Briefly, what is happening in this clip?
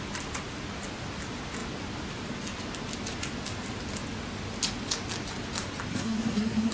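Two guinea pigs chewing lettuce cores.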